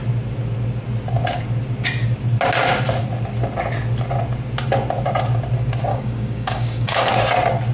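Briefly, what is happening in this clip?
Scattered clicks and knocks of a manual burr coffee grinder's small parts being handled and set down on a plastic tray.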